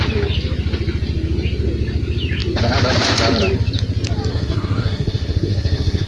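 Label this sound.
pigeon wings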